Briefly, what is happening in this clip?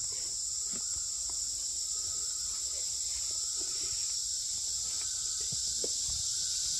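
Steady high-pitched drone of forest insects.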